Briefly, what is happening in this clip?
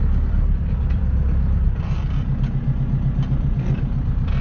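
Zetor tractor's diesel engine running steadily, heard from inside the cab.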